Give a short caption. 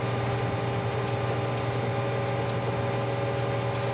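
Skid steer loader's engine running steadily while its hydraulic Sweepster hopper broom spins, sweeping gravel into the bucket.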